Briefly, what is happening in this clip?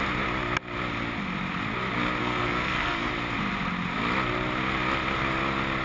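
Motocross bike engine under hard riding, revving up and dropping back repeatedly as the rider accelerates, shifts and backs off.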